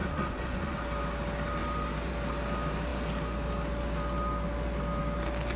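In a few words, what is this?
construction machine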